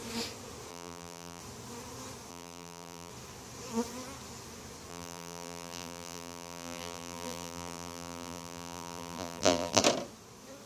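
Honey bees buzzing steadily around an open, crowded hive, with a few sharp knocks and scrapes of a metal hive tool on the wooden frames and box, the loudest cluster about nine seconds in.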